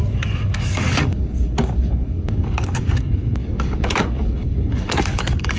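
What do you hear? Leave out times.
Shopping items being handled and set down in a red plastic shopping cart: irregular sharp clicks and knocks of boxes, bottles and a glass jar against the cart's perforated plastic, with packaging rustle.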